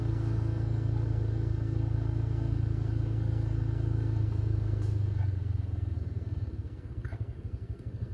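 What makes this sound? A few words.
motorcycle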